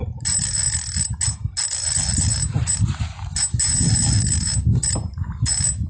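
Spinning reel under heavy load from a strong hooked fish, its drag and gears buzzing in short bursts of a second or less, over low wind and handling rumble.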